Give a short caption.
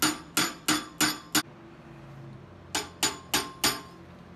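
Hand hammer striking a small punch held against red-hot Damascus steel clamped in a vise, hot-carving the eyes of a zorse head.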